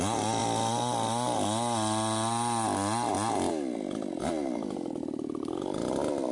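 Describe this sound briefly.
Two-stroke Stihl chainsaw running at high revs and cutting into sengon wood, its pitch wavering under load.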